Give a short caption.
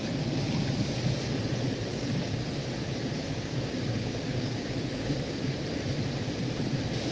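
Shallow stream water rushing steadily over a bed of pebbles.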